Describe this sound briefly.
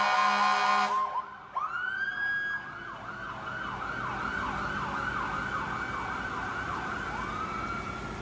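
Fire engine sirens.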